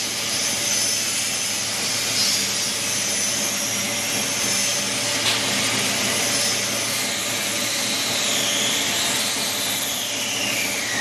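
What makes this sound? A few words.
factory machinery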